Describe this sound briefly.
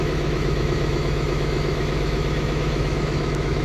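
2011 New Flyer D60LFR articulated bus's diesel engine starting up.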